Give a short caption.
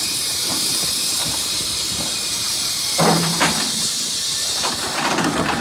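Excavator bucket digging and scraping through earth and broken concrete rubble.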